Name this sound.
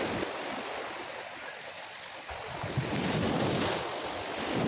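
ocean waves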